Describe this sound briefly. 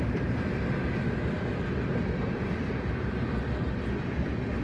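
Cars of a mixed freight train rolling steadily past, a continuous rumble with wheels clicking over the rail joints.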